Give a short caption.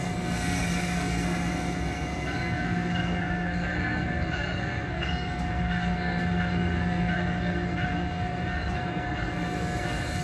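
NJ Transit bilevel commuter train rolling past at low speed: a steady rumble with a low hum underneath.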